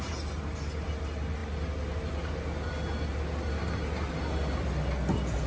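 Diesel engines of a Caterpillar excavator and a small crawler dozer running steadily at a construction site, a deep, even drone.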